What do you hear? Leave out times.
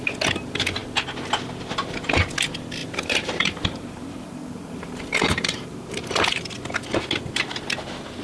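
A torque wrench and socket tightening the housing bolts of a Sachs KM24 Wankel rotary engine to 6 foot-pounds. Scattered metallic clicks and clinks, a few of them sharper and louder.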